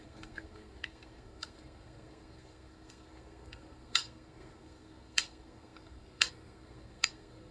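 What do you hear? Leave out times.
Metal spoon clinking against a glass bowl while stirring a soy-and-chili sauce.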